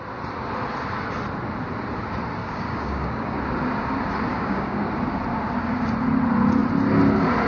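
A motor vehicle approaching on a nearby road: the noise of its tyres and engine swells steadily, and a low engine hum comes in over the second half.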